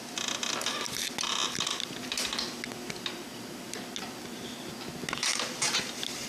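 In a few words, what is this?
clicks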